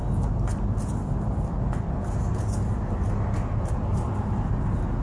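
Tarot cards being handled and shuffled in the hands, faint soft clicks every fraction of a second, over a steady low background rumble.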